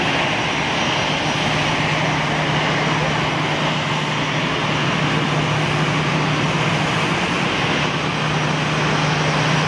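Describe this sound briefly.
Airbus A320-216's twin CFM56 turbofan engines at low taxi power.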